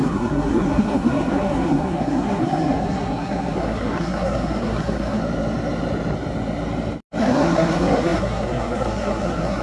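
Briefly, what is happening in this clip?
JCB loader's diesel engine running steadily under working load as the machine pushes a loaded front bucket of earth.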